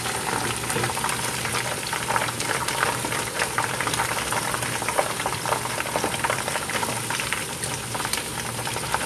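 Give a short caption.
Battered chicken pieces frying in hot oil in a pan: a steady, dense sizzle and crackle of bubbling oil.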